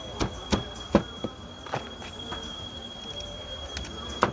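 Sharp knocks of a knife chopping fried chicken on a cutting board: a quick run of about five in the first half, then one more near the end. A steady high-pitched whine sounds beneath them throughout.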